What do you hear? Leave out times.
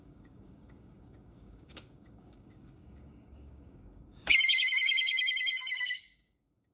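Moluccan cockatoo screaming.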